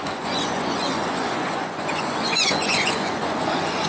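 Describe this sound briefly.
Small green parakeets giving faint, brief high chirps.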